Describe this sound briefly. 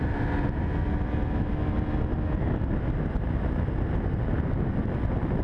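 Onboard sound of a Yamaha FZ16 motorcycle at speed: the single-cylinder engine note climbs under acceleration.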